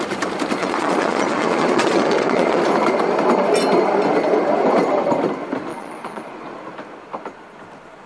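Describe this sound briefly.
Narrow-gauge steam train of open passenger carriages passing close by, wheels clicking over the rail joints.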